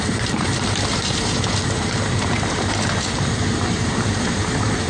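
Pot of spinach in tomato juice simmering on the stove: a steady bubbling hiss with many small pops and crackles, cutting off suddenly near the end.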